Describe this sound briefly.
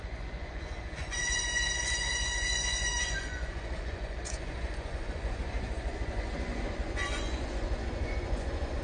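English Electric Class 20 diesel locomotive running as it hauls cement tank wagons slowly past, its engine sound growing louder as it nears. Faint high-pitched wheel squeal comes and goes.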